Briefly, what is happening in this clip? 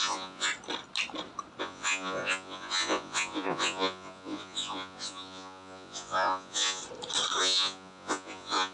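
Close-up mouth sounds of a person biting and chewing chicken feet.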